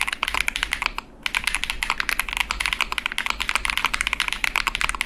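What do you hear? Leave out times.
Steady fast typing on a mechanical keyboard built with Bolsa Supply Techno Violet linear switches (full nylon housings, long-pole stems) in an ai03 Vega with a polycarbonate plate and GMK 8008 keycaps. It is a dense stream of keystrokes, fairly loud and very deep.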